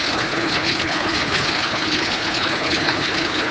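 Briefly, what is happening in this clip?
Mechanical tomato harvester running: a steady machine hum under a dense, continuous rattle from its conveyors and shaker as the tomatoes are carried along.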